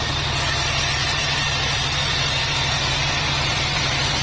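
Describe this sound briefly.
Band sawmill running steadily, a constant low machine hum with no change in load.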